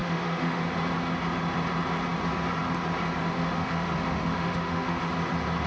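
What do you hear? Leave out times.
Fire engines' engines running steadily at the scene, a constant mechanical drone.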